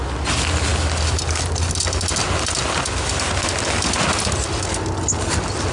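Nylon tent fabric rustling as it is pulled and shaken out of its bag, with scattered clicks and taps as tent poles are fitted together.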